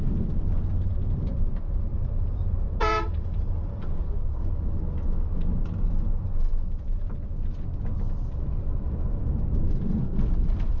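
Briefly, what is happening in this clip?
Steady low rumble of a bus in heavy city traffic.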